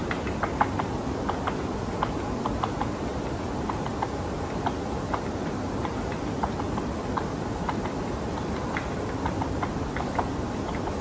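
Woodpecker pecking at wood: light taps scattered irregularly, about two to four a second, not a drumming roll, over a low steady background hiss.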